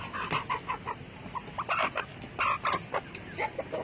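Chicken clucking in a string of short, irregular calls, with a few sharp clicks among them.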